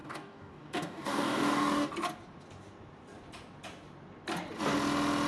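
Jack computerized bartack machine sewing two bartacks: two bursts of rapid stitching about a second long each, one near the start and one near the end, with a few short clicks between them.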